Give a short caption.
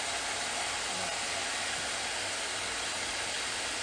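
Benchtop band saw running steadily while cutting an angled spacer from a Delrin plastic block.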